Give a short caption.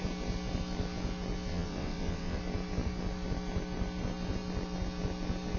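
Steady mains hum with a low hiss on the courtroom audio feed, unchanging throughout.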